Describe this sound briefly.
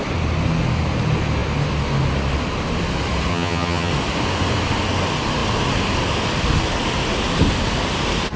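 Outdoor rushing noise with wind buffeting the microphone in irregular low rumbles.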